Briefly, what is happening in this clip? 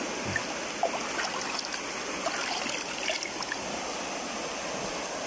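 Shallow river rushing over rocks, a steady hiss of flowing water, the river running high after three days of rain.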